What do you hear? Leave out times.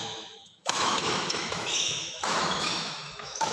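Badminton rally: a quick series of sharp racket strikes on the shuttlecock, each echoing briefly in the hall, with short squeaks of shoes on the wooden court floor between the hits.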